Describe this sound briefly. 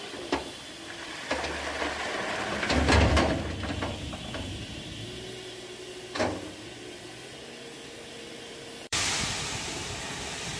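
Rebuilt Bulleid West Country class steam locomotive 34027 Taw Valley standing with a steady hiss of steam, while coal is tipped from a loader bucket into its tender: a few knocks.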